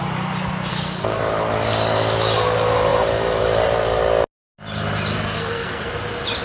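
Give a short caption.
Outdoor background with birds chirping in short calls over a steady low hum.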